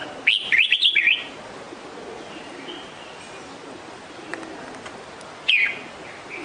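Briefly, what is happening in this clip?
Red-whiskered bulbul singing.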